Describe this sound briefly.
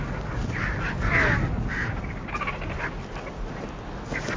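Cape vultures squabbling over a carcass: irregular harsh, rasping calls and hisses, one after another.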